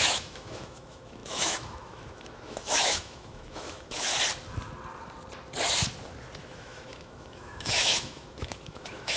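Newspaper torn by hand into strips: about seven short rips, one to two seconds apart.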